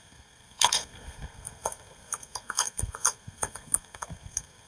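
Typing on a computer keyboard, faint: two sharper clicks about half a second in, then a run of small, uneven keystrokes.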